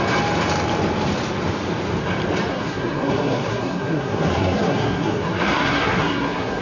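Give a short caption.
Street tram running along its rails, heard from inside the front of the car: a steady rumble of wheels and motors with clicks over the track and brief wheel squeals now and then.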